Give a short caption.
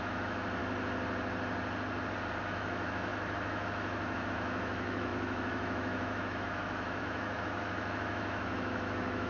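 Steady drone of diesel machinery running at constant speed in a ship's engine room, with a deep hum and a few fixed tones above it.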